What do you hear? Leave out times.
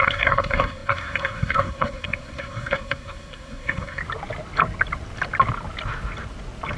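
Kayak paddling on calm water: irregular small splashes and drips as the paddle blades dip in and out.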